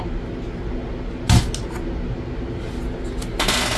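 Desoldering iron sucking solder from a circuit board's solder pads to free an old capacitor. There is one sharp click about one and a half seconds in and a short hiss near the end.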